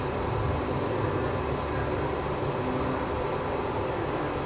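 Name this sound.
cricket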